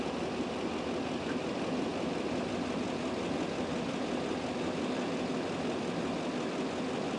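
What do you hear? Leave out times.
Fire truck's engine idling steadily close by, a constant low running sound that does not change.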